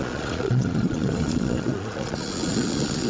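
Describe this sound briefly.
Scuba diver breathing through a regulator.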